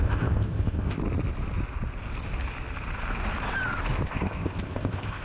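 Wind buffeting the microphone and knobby tyres running over a dirt trail as a mountain bike descends at speed, with scattered clicks and knocks from the bike over the bumps and a brief squeak about four seconds in.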